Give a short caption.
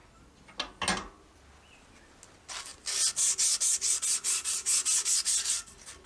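Abrasive paper rubbed quickly back and forth along a bent metal rod in a fast run of strokes.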